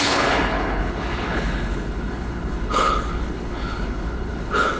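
A single pistol shot going off as a duel begins, ringing out and fading over about a second. Two much fainter short sounds follow, about two and a half and four and a half seconds in.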